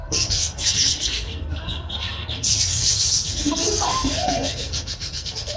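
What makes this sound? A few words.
parakeet chick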